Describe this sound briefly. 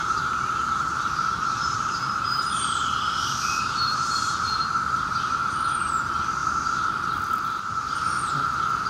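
Chorus of Brood X 17-year periodical cicadas: a steady drone at one even pitch.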